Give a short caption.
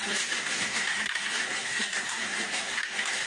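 Slow-speed Kala diesel oil engine (22 HP, 275 rpm) running steadily, driving belt-driven machinery through a flat belt, with a dense clatter from the engine and drive.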